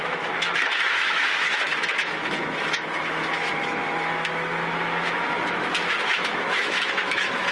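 Rally car driven hard on a gravel stage, heard from inside the cockpit: the engine runs under load beneath a steady hiss of tyres on loose gravel. Many sharp ticks are stones flicking against the car's underbody.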